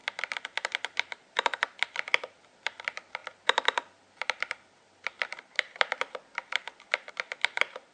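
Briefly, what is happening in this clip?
Akko ACR Pro Alice Plus mechanical keyboard with an aluminium plate being typed on: quick runs of keystroke clicks with brief pauses between them.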